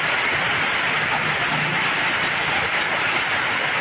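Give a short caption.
Heavy tropical downpour: a loud, steady hiss of rain, with cars and motorbikes splashing through flood water on the street.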